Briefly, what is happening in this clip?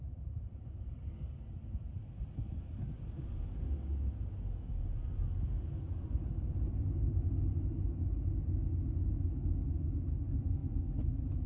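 Car driving on city streets.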